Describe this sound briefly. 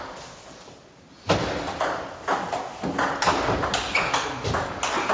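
Table tennis ball clicking back and forth between bats and table top in rallies: quick, irregular sharp knocks.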